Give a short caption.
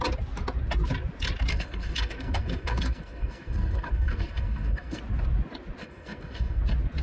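Irregular small metal clicks and taps of hand tools and parts as a carburetor is worked back onto a 5 hp Briggs & Stratton engine.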